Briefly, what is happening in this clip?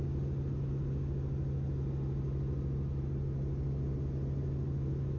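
Helicopter engine and rotor running steadily in flight, heard inside the cabin as a loud, even drone with a strong low hum.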